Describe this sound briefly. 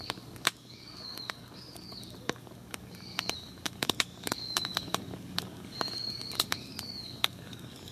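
Campfire wood crackling, with many sharp, irregular pops and snaps. Behind it runs a steady high-pitched tone that wavers in pitch now and then.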